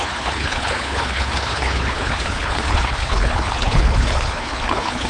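Small shallow creek running over a gravel bed: a steady, even rush of water, with a low rumble underneath.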